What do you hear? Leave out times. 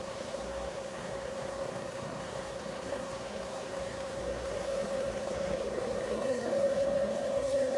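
Steady hum of a running CNC milling machine.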